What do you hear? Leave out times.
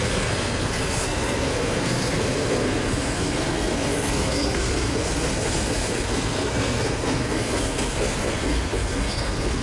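Double-stack intermodal freight cars rolling past: a steady rumble and clatter of steel wheels on the rails, with a few brief high-pitched wheel squeals.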